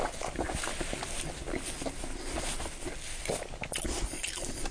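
Close-miked chewing of a mouthful of pan pizza folded around a chicken finger, with a run of small wet mouth clicks. A short paper-napkin rustle comes a little after three and a half seconds in as the mouth is wiped.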